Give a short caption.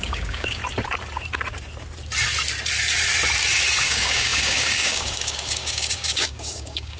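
Liquid being poured and dribbled while herbicide concentrate is mixed into a 16-litre sprayer tank.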